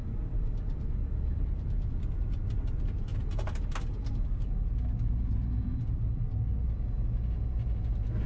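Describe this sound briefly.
Claas Lexion 670 combine harvester running.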